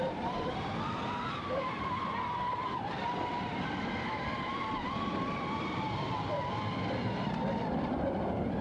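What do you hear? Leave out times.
Electric motor and gearbox of a ride-on toy Jeep whining as it drives through mud.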